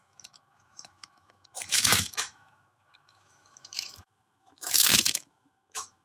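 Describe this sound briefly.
Hot Wheels Auto Dealership playset being worked by hand: plastic parts and a die-cast toy car clattering in five short bursts as the yellow platform tips and the car clacks off it down the plastic ramp.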